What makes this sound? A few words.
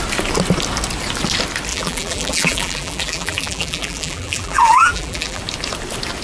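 dog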